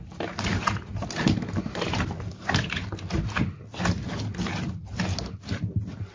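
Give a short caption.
Hands squeezing and kneading clear glossy slime: sticky squishing and crackling in irregular clusters, with short pauses between squeezes.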